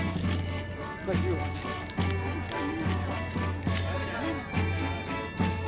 folk singers, agricultural initiative gives bags full of apples to people
Oporto, Portugal, 16 October, ~14:00